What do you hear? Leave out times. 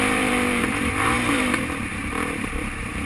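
Suzuki DRZ400 dual-sport motorcycle's single-cylinder four-stroke engine running under way on a dirt trail.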